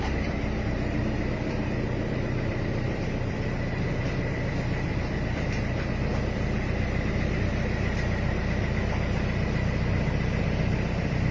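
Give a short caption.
A minibus's engine idling steadily, heard from inside the passenger cabin, with a steady high whine over the low hum.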